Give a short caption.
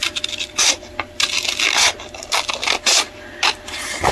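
Scissors snipping through a sheet of paper folded into a triangle. The cuts come in a quiet, irregular run of short snips.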